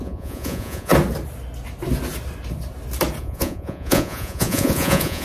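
Handling a large cardboard shipping box and slitting its packing tape with a blade: a sharp knock about half a second in, a few lighter taps on the cardboard, and a scratchy cutting sound near the end.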